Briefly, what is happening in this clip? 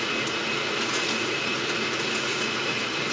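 Stand mixer running steadily, with a high whine, as it whips egg white protein powder and water toward stiff peaks. Parchment paper crinkles now and then as it is folded into a loaf pan.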